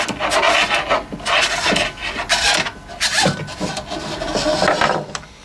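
Foredom flexible shaft being slid back into its outer sheath: irregular rubbing and scraping strokes as the shaft and sheath are worked by hand, dying away near the end.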